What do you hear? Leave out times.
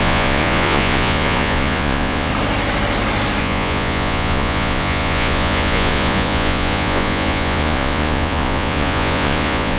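A sailboat's auxiliary inboard engine running at a steady speed while motor-sailing, with water and wind rushing past the hull.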